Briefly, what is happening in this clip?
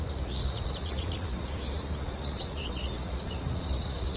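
Outdoor countryside ambience: songbirds chirp and trill in short, repeated phrases over a steady high insect drone. Under them runs a low rumble that swells now and then.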